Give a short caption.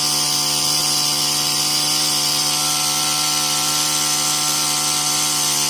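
Small engine driving a power sprayer pump, running steadily.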